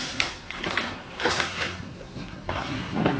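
Cardboard granola-bar boxes being picked up and handled on a wooden table: a run of rustling scrapes and sharp knocks, with a bite of chewy granola bar being chewed.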